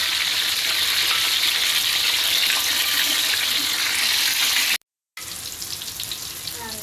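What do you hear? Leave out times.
Tempeh and tofu deep-frying in hot oil in a wok: a steady sizzle.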